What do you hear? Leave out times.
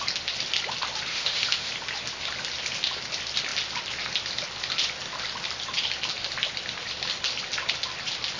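Rain falling steadily, with many separate drops ticking irregularly close by.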